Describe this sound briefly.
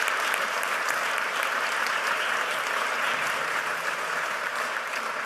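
Audience applauding: many hands clapping steadily.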